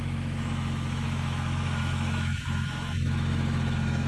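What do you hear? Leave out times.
Compact tractor with front loader running steadily at low revs, growing louder as it drives closer.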